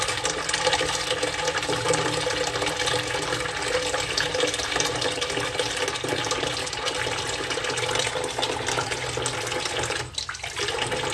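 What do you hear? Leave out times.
Water from a tap pouring steadily into a plastic basin of water in a sink.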